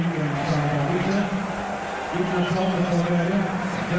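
Stadium crowd noise on a broadcast sound track, carrying a steady low hum that drops out briefly about halfway through.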